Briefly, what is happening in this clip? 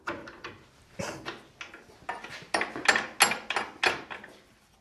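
Bowl coring machine's electric motor running loud and steady with the wood block spinning.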